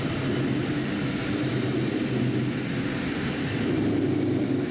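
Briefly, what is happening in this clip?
Traditional single-head concrete floor grinder, driven by an electric motor, grinding dry over rough concrete: a loud, steady grinding noise with a high whine held throughout. The lower grinding sound swells and eases as the head is pushed across the surface.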